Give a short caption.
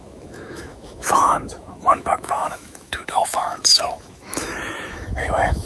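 A man whispering in short, quiet phrases.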